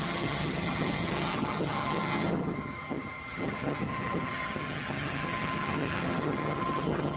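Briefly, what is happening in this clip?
Wind buffeting the microphone on a ship's open deck, over a steady rumble and a constant high whine from the ship's machinery.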